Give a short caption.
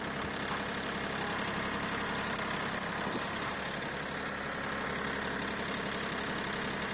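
Kioti tractor's diesel engine running steadily under load while it pulls on a logging chain.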